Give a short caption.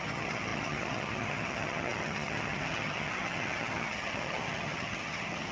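Walthambury W 425 vegetable weigh-bagger running, its red lugged conveyor belt moving: a steady rushing noise with a faint low hum from the drive.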